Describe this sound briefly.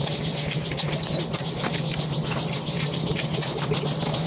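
Irregular crackling and rustling of leaves and twigs as hands work through a shrub, with many small sharp snaps, over a steady low hum.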